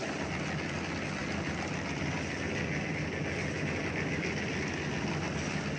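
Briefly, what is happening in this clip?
Engine of a portable drum concrete mixer running steadily under load, with the drum turning on its ring gear.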